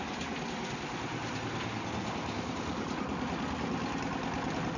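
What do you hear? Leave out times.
Portable concrete mixer running: its engine drones steadily while the drum turns a load of stones and cement, with a scatter of rattles from the aggregate inside.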